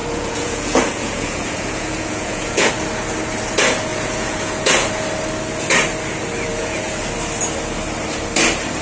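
Sharp metal-on-metal strikes on steel rebar, about seven in all, irregularly spaced roughly a second apart, each with a brief ring, over a steady background hum.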